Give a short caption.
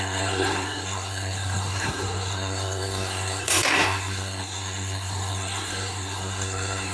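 A kitchen knife clicking against a ceramic plate while dhokla is cut and a piece freed.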